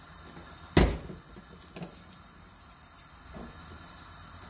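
Kitchen handling knocks: one loud, deep knock about a second in, then a few lighter knocks and clicks, over the faint steady hiss of a gas burner.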